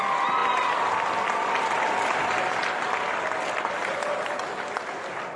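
Audience applauding, with a few voices in the crowd, easing off near the end.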